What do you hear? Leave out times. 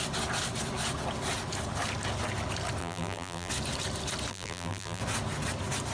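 Water from a garden hose running and splashing onto a plastic air-conditioner filter and wet concrete, with a sponge scrubbing the filter's mesh.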